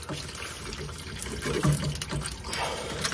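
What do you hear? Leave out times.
Hot engine oil running and trickling into a drain pan under a truck, with a few light clicks and knocks.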